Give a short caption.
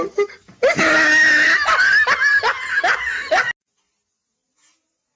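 High-pitched wavering cries: a long quavering cry.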